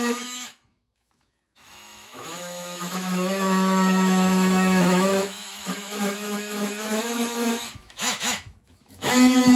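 Cordless trim router running on a wooden slat end. It stops for about a second, spins back up, and its pitch shifts and wavers as it cuts. Near the end it falters briefly before running steadily again.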